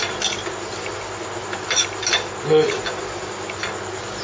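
Light metallic clicks and scrapes of a thin steel feeler gauge blade being slid into the gap under the edge of a metal plate held in a vice, over a steady faint hum. A brief soft knock a little past halfway.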